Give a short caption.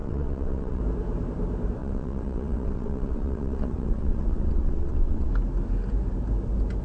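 Car driving, heard from inside the cabin: a steady low engine and road rumble.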